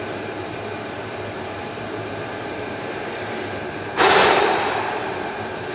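A man's heavy sigh of frustration: one long breathy exhale about four seconds in that fades over about a second, after quiet room tone.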